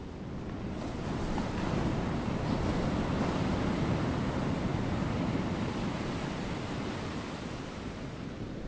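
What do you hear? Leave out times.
Ocean surf.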